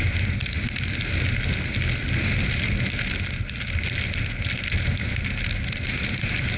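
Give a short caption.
Quad bike (ATV) engine running under way across snow.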